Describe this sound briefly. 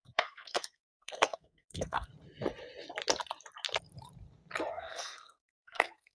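Close-miked chewing and mouth sounds of a person eating chicken curry with pulao rice and puri: a dense, irregular run of short clicks and smacks.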